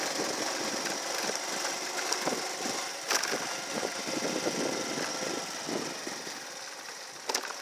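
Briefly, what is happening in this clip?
Small engine of the vehicle carrying the camera running as it rides along a street, a steady rattling drone mixed with road and wind noise.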